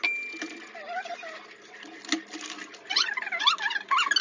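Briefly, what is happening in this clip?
A metal teaspoon clinking and scraping against ceramic tea cups as tea is stirred, in quick uneven taps.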